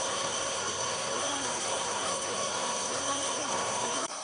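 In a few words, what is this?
milling machine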